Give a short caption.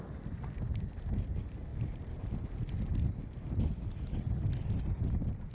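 Mountain bike descending a forest singletrack at speed, heard from a rider-mounted camera. Wind buffets the microphone in a constant low rumble, under frequent clicks and knocks from the tyres and bike over the rough trail.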